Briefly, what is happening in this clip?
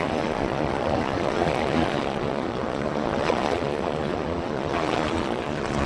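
Fast-flowing mountain river rushing steadily over stones.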